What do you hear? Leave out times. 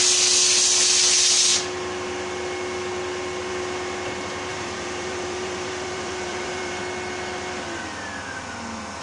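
Vacuum cleaner running steadily with a constant whine as it draws suction through the vacuum-forming box.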